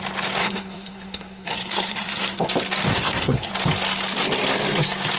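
Clear plastic bag crinkling as it is handled and pulled open around a tripod, in two spells with a short lull between, and a few dull knocks about two and a half to three and a half seconds in.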